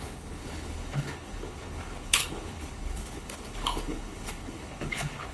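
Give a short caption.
A person eating roasted pork and fries close to the microphone: quiet chewing with scattered sharp clicks and taps.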